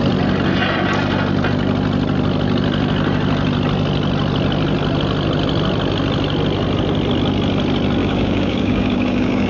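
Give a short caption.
Vehicle engine idling steadily in slow street traffic.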